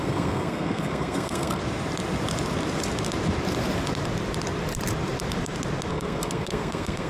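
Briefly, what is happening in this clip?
A small fire of dry grass and twig tinder catching in a fire pit, crackling and snapping in dense spells over a steady rushing hiss.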